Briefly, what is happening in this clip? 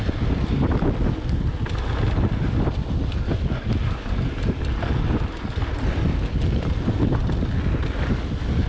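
Wind buffeting the camera microphone on a mountain bike riding fast down a dirt singletrack, mixed with the noise of the tyres on the dirt.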